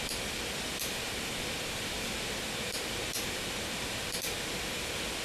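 Computer mouse clicking: about six short, sharp clicks, two of them in quick succession near the end, over a faint steady room hiss.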